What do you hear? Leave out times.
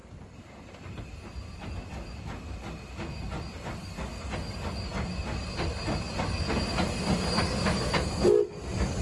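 Lambton Tank no. 29, an 0-6-2 steam tank engine, moving slowly past close by, its sound growing louder as it nears.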